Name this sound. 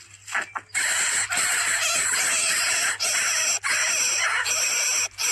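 rustling nest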